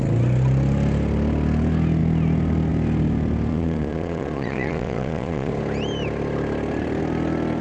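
ATV engine running steadily while towing sleds through snow, its pitch drifting slightly up and down.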